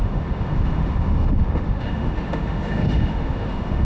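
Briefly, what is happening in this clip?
Steady low outdoor rumble, with faint thin high whining tones coming and going; no distinct event stands out.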